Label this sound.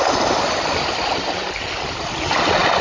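sea waves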